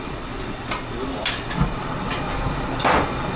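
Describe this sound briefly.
Tableware clinking during a meal: a few sparse, sharp clicks and knocks.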